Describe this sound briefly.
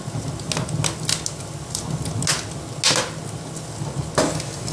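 Wood fire in a fireplace crackling, with irregular sharp pops and snaps throughout.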